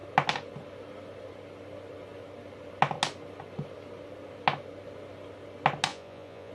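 Small dry-cell batteries dropped a few centimetres onto a workbench, four times. Each lands with a sharp click, most followed at once by a quicker second click as the cell bounces. This is a bounce test of charge: a spent cell bounces several times, while one that still holds charge barely bounces.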